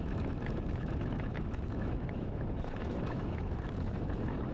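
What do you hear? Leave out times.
Mountain bike riding fast down a dirt and gravel trail: a steady roar of tyres on the ground, with many small clicks and rattles from the bike over bumps. Wind buffets the microphone.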